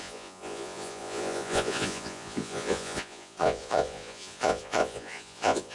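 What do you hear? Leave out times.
Shoe repair at a cobbler's bench.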